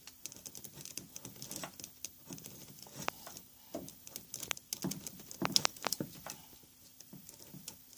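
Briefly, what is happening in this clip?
Fingernail picking at the black locking pin of a yellow airbag connector plug: scattered small plastic clicks and scratches, with a few duller handling bumps.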